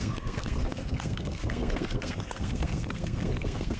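Several people running on a paved road, many quick, irregular footfalls over a steady low rumble.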